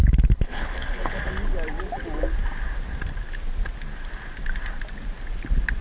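Underwater sound of shallow coastal water: a steady low rumble, with a loud muffled thump just after the start and faint wavering tones about a second or two in.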